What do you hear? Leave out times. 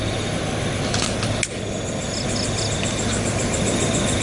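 Open-field night ambience: a steady low rumble and hum, with a faint high chirp repeating in short runs of four or five pulses, and a few sharp clicks.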